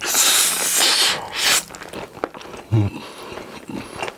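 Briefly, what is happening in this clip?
Close-miked mukbang eating: loud, repeated slurps of a mouthful of spaghetti with wet chewing and smacking between them.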